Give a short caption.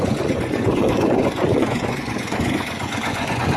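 Hand tractor's single-cylinder diesel engine running steadily while it pulls through wet paddy mud.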